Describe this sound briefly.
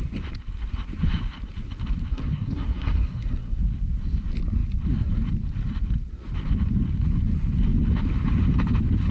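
Wind buffeting an action camera's microphone.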